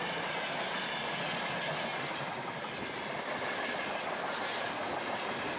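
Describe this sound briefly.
Freight wagons (tank cars and open wagons) rolling past close at speed, a steady loud rumble with the clickety-clack of wheels over rail joints.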